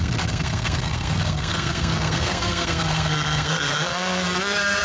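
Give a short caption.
Shifter kart's two-stroke engine run hard, its pitch climbing and dropping sharply again and again as the kart accelerates through the gears and backs off.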